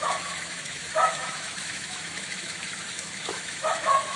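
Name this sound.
animal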